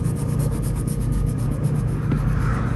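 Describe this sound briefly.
Wax crayon scratching and rubbing across paper as a leaf is coloured in, over a faint steady hum.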